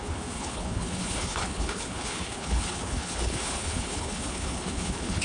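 Sliced onions and ginger-garlic paste sizzling steadily in hot oil in a kadai while being stirred with a spatula, with a few light knocks of the spatula against the pan.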